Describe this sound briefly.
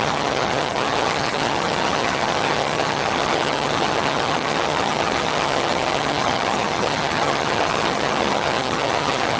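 Rushing water of a mountain creek, a loud, steady rush.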